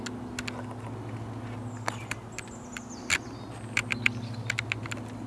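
Scattered light, sharp clicks and ticks at irregular intervals over a faint steady hum, with a faint high sliding whistle-like sound near the middle.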